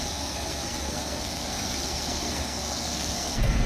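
Steady buzzing chorus of periodical (17-year) cicadas. About three and a half seconds in it cuts abruptly to the low rumble of a car driving, heard from inside the car.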